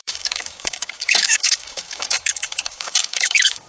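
A mountain bike being handled and loaded into a van: faint, irregular light clicks and rattles, with a couple of brief squeaks.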